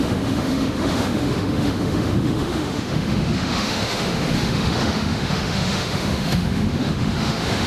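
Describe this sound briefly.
Wind buffeting the microphone over the steady rush and splash of water along the hull of a Bavaria 31 sailboat under sail in a fresh breeze.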